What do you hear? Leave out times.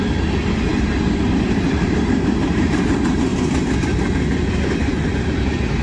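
Freight train of covered hopper cars rolling past close by: a steady, loud rumble of steel wheels on rail that keeps an even level throughout.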